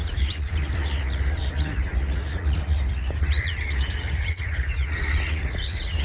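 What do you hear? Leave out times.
Small songbirds twittering and calling.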